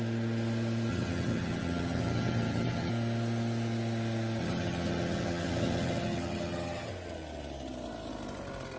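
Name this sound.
leaf blower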